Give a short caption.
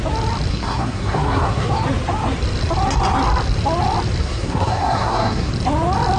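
A chicken clucking in a long run of short calls, some sliding up or down, with a high buzz coming and going behind it.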